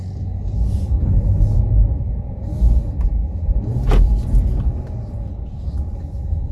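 Car tyres rolling over crunchy, packed snow, heard from inside the cabin as an uneven low rumble, with a sharp knock about four seconds in.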